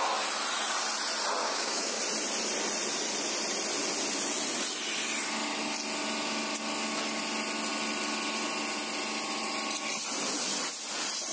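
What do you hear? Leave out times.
Pressure washer running steadily, its pump motor whining under the hiss of the high-pressure water jet spraying through a radiator's fins.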